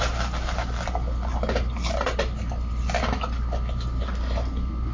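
Jindo-mix dog eating dry kibble from a stainless steel bowl: a few short bouts of crunching and clicking.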